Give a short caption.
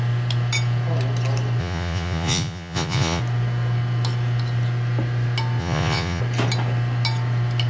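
Metal spoon clicking and scraping irregularly against a ceramic bowl while mixing diced potatoes with mayonnaise, over a steady low hum.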